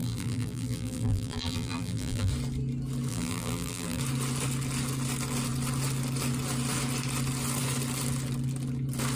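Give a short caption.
Thin disposable plastic gloves crinkling and rustling as hands press rice and fillings onto seaweed and roll gimbap, with small scattered taps, over a steady low hum.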